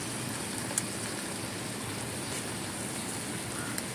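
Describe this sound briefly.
Steady, even outdoor background hiss with no clear source.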